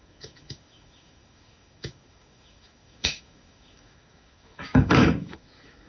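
Scissors snipping through thick cotton mop strands, a few separate sharp snips, then a louder knock and rustle about four and a half seconds in.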